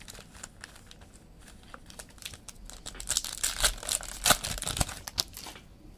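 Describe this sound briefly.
A trading-card box being opened by hand, with cardboard and plastic pack wrappers tearing and crinkling and irregular clicks and taps of handling.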